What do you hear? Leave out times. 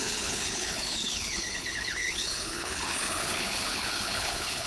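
Kyosho Blizzard radio-controlled snowcat driving over snow: its electric motor and gears whine, gliding up and down in pitch as it speeds up and slows.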